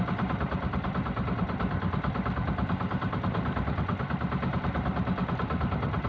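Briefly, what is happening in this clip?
Small engine of an outrigger fishing boat running steadily under way, a loud, fast, even putter.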